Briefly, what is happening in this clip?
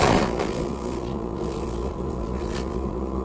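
Kitchen handling sounds: dishes and utensils knocking and clinking in scattered sharp strikes.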